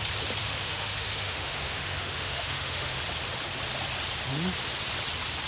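Steady rush of flowing river water, with a low hum underneath. A short rising vocal 'hm' comes about four and a half seconds in.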